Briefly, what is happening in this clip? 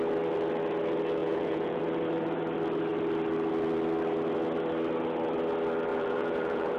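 Light aircraft's piston engine and propeller running steadily at climb power, heard from inside the cabin.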